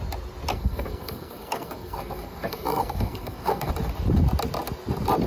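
A small screwdriver turning a screw in a reverse camera's mounting bracket: a few faint, scattered clicks and scrapes. Wind rumbles on the microphone throughout and is loudest about four seconds in.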